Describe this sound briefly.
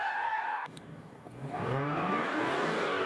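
Dodge Hellcat's supercharged V8 held at high revs through a burnout and donuts, tyres squealing and skidding on the asphalt. The engine note rises and falls over and over as the car circles.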